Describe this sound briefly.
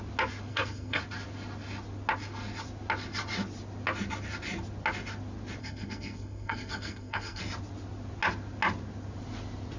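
Chalk writing on the blackboard-painted front panel of an upright piano: scattered sharp taps with short scratchy strokes between them.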